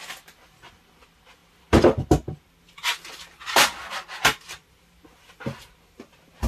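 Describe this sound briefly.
Handling noise from unpacking a cardboard box: scattered knocks and taps as parts are set down on a desk, with rustling and scraping of cardboard and packaging.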